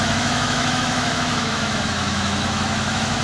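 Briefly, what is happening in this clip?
A UD dump truck's diesel engine running steadily while its hydraulic hoist tips up the loaded bed of soil.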